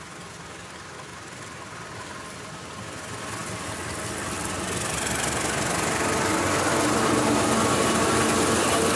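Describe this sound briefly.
CC201 diesel-electric locomotive hauling a freight train, approaching from a distance with its engine growing steadily louder over the whole stretch.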